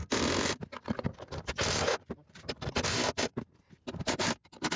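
Red cordless driver running in several short bursts of about half a second each, driving bolts through the steel mounting brackets of a cargo basket.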